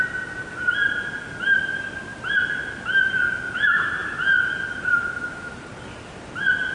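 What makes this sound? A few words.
whistling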